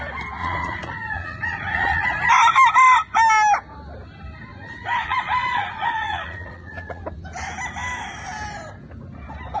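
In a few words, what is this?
rooster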